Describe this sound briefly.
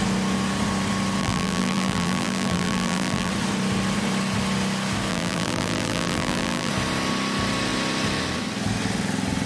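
Vintage Briggs & Stratton small engine on a concrete power trowel running steadily.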